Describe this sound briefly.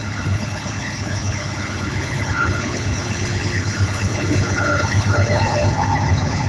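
Norfolk Southern freight train's diesel locomotives approaching, a low engine rumble growing steadily louder.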